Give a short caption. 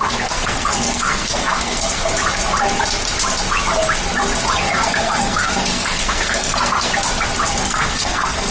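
Sewage water running through pipes: a steady rush of flowing water with many small, quick gurgles and splashes throughout.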